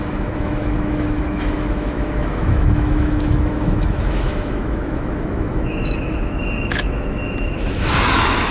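Steady low rumble of railway station platform ambience, with a faint hum in the first half and a faint high whine in the second. About six and a half seconds in there is a sharp click of a camera shutter, and a short hiss follows near the end.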